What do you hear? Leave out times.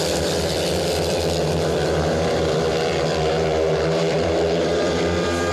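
Four speedway motorcycles racing, their 500 cc single-cylinder methanol engines running flat out together in a steady, dense drone.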